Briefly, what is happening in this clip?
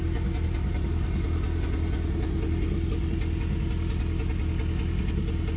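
Turbocharged Honda Prelude four-cylinder engine idling steadily.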